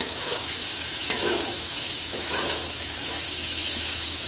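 Metal spatula stirring and scraping through masala and eel pieces frying in oil in a metal kadai. A steady sizzle runs throughout, with a few louder scrapes of the spatula against the pan.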